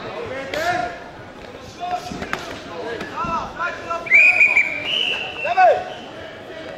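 Full-contact knockdown karate bout: blows land as a few sharp thuds while coaches and spectators shout, with a loud, long, high yell about four seconds in.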